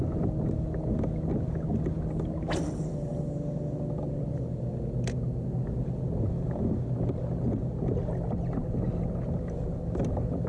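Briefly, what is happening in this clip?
Steady low rumble of a running motor vehicle, with a droning hum.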